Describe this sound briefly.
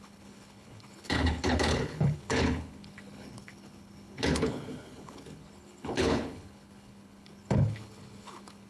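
Glass terrarium front sliding in its metal track.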